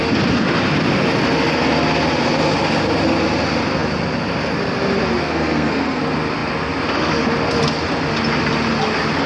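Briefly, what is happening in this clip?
Caterpillar hydraulic excavator with a demolition grapple working close by: a steady diesel drone with a hydraulic whine that rises and falls in pitch as the machine slews and lifts its boom, and a few knocks and clanks.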